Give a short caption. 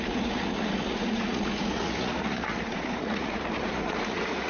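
Electric mountain bike being ridden: a steady hum from the motor under rough noise from the ride, with scattered clicks and rattles.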